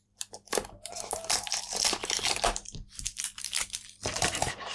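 White cardboard earphone box being slid open and its cardboard insert pulled out: a quick run of cardboard rustling, scraping and crinkling with small clicks, pausing briefly about four seconds in.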